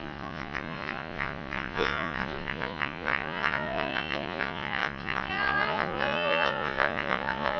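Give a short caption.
A crowd of spectators talking and calling out, several voices overlapping, with frequent short sharp taps mixed in.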